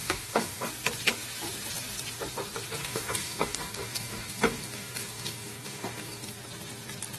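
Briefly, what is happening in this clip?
Eggs and crumbled chorizo sizzling faintly in a nonstick frying pan while a plastic spatula scrambles them, with frequent small clicks and scrapes against the pan over a steady low hum.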